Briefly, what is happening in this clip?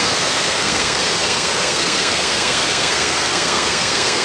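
Bandokoro Falls, a 40-metre straight-drop waterfall, pouring down: a loud, steady rush of falling water that never changes in level.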